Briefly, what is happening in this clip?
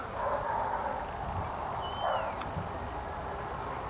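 Australian raven calling in the background.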